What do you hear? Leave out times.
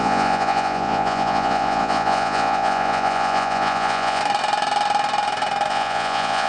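Ryobi 6-inch bench grinder running steadily at speed with no load, a constant high whine over motor hum.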